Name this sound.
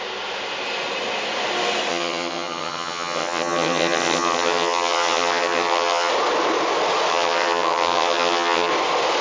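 passenger train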